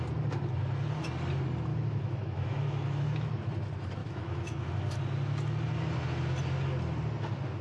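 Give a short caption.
Semi truck's diesel engine, heard from inside the cab, pulling away from a stop with no trailer behind it.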